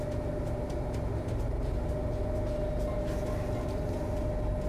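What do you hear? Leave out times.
A steady mechanical hum holding a constant tone, with faint ticks scattered through it.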